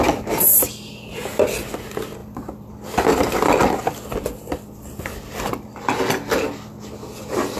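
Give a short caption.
Small plastic cosmetic tubes and caps being handled: scattered clicks, taps and rustles.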